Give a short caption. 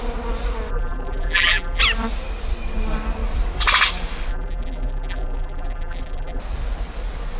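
Yellow-rumped caciques calling at a nest hole.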